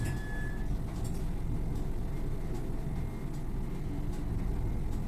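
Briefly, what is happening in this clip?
Hino Poncho small bus driving along, heard from inside the passenger cabin.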